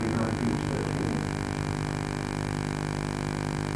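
A steady hum of several held tones.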